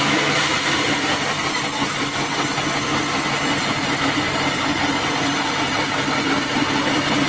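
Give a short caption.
A band sawmill running, its blade cutting lengthwise through a black acacia log with a steady machine hum and a hissing rasp.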